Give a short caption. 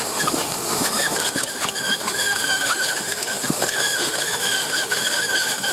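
Axial SCX10 1/10-scale RC truck's electric motor and gear drivetrain whining steadily as it drives over dirt. The pitch wavers with the throttle, and light clicks and rattles run through it.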